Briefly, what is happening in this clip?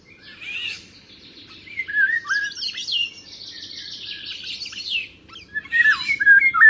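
Birds singing.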